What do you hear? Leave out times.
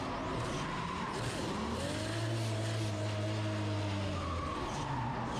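Drift car engine at high revs with the rear tyres spinning and skidding sideways.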